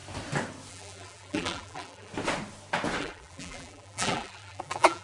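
Soft, irregular rustles and knocks of a person getting up from her seat and walking away: shifting clothing and footsteps, about six in all, over a faint steady room hum.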